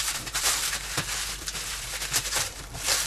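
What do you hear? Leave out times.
Clear plastic stretch wrap being cut and pulled off a package, crinkling and tearing with many irregular crackles and snips.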